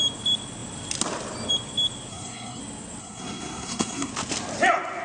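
Two quick double beeps from a camera's autofocus confirmation, one pair just after the start and another about one and a half seconds in, over the steady hum of a large hall. A short voice-like call comes near the end.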